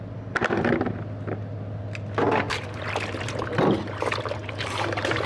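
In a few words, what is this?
water splashing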